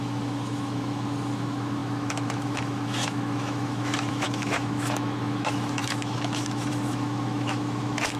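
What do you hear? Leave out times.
T-fal air fryer running on its cooking cycle at 180 degrees: a steady fan whir with a low hum, and scattered faint clicks and crackles.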